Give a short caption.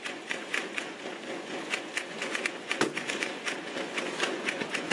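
Gunfire: a stretch of rapid crackling automatic fire.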